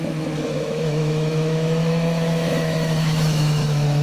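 BMW S1000R's inline-four engine running at steady revs as the motorcycle rides through a bend past the camera, one even note that sinks a little in the first second and then holds level.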